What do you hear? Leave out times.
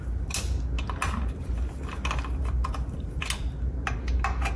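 Irregular small metal clicks and ticks of a hand-held Torx bit driver turning small screws into an aluminium air-cleaner backing plate.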